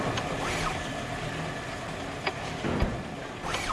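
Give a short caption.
Bowling-alley pinsetter machinery running with a steady mechanical hum, with pins knocking and clattering against metal.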